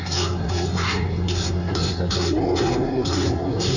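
Metal hibachi spatula scraping and tapping across a steel teppanyaki griddle in repeated short strokes, about two a second, as fried rice is worked into a mound. A steady low hum runs underneath, and about halfway through someone hums a few wavering notes over it.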